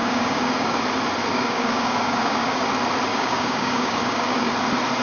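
Milling machine running steadily, its spindle turning an edge finder: an even hum with one steady low tone.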